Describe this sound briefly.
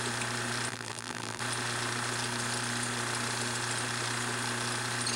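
Watchmaker's lathe motor running with a steady hum as a tool takes light cuts in a spinning brass clock barrel.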